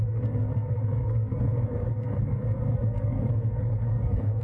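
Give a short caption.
Steady rumble of wind and road vibration picked up by a handlebar-mounted GoPro Hero 2 on a moving bicycle, with a constant low hum under it.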